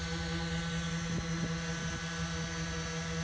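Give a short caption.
Electric sander running steadily against a yacht's gelcoat, with a constant motor hum and grinding. The sound breaks off abruptly a few times.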